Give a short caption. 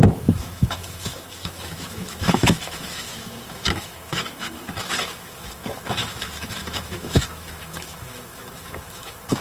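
Paper pages rustling and being shuffled close to a handheld microphone, with scattered handling knocks and bumps.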